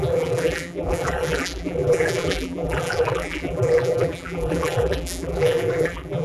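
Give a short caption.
Electrolux top-load washing machine agitating a heavy king-size blanket in a full tub of water.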